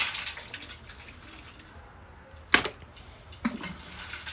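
Broth sloshing and dripping as a seafood boil of crab legs, crawfish and corn is scooped out of a large stockpot, with one sharp knock a little under three seconds in.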